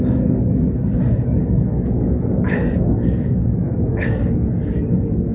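Hard, rhythmic breathing during push-ups, one sharp exhale or gasp about every second and a half, over a steady low rumble. Near the end comes a short, louder vocal sound that drops steeply in pitch.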